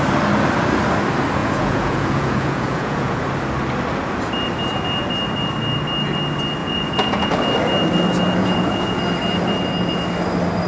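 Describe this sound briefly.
Town-centre road traffic: cars driving past and idling, a steady rumble of engines and tyres.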